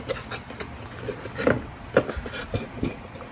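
A rigid cardboard gift box being handled: its paperboard parts slide and rub against each other, with scattered soft taps and knocks.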